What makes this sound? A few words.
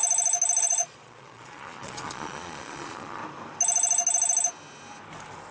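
phone ringtone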